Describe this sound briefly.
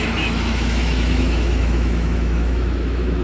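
Heavily loaded Tata tractor-trailer pulling slowly in first gear as it passes close by: its diesel engine rumbles low and steady.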